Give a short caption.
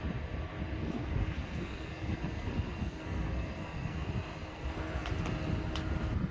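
Outdoor ambience with a steady low hum.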